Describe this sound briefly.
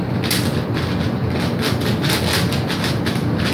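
Cubicle Magnetic WuShuang 5x5 speed cube being turned at speed during a solve: a fast, irregular run of plastic clicks and clacks as the layers are turned.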